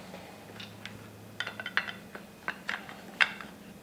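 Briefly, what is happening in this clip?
A scatter of faint metallic clicks and clinks as a timing chain is handled and fitted around its sprockets and plastic guides.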